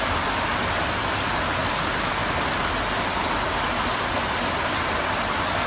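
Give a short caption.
Shallow creek water flowing, a steady, even rush with no breaks.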